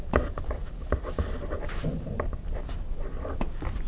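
A marker writing on paper: irregular short scratches and light taps as the pen strokes out letters and symbols.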